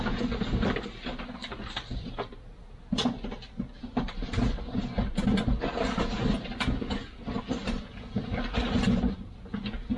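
Irregular rustling and rubbing with many light clicks and knocks: things being handled and moved about.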